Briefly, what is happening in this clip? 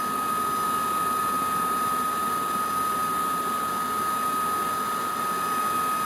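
Air blower forcing air into a backyard coal-fired foundry furnace, running steadily: a rushing roar with a constant high whine.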